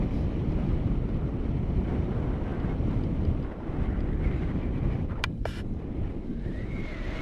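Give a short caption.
Airflow buffeting the microphone of a pole-mounted camera on a paraglider in flight: a loud, steady wind rumble.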